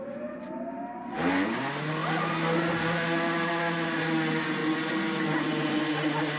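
A motor revs up about a second in, holds a high, steady pitch for several seconds, then winds down at the end.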